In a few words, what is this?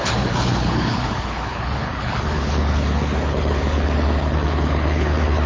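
truck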